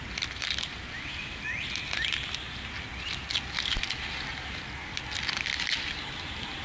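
Scattered short bird chirps and clicks over a steady low hum, with a few quick rising chirps about one and a half seconds in and a brighter cluster of chirps near the end.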